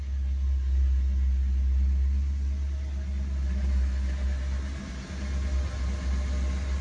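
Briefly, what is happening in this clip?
PCM ZR450 marine V8 in a Nautique wake boat idling steadily out of the water, run on a garden-hose flush supply.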